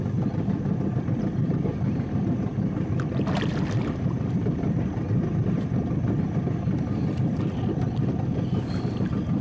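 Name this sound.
fish splash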